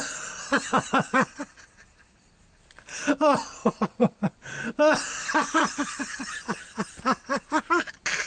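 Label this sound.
laughter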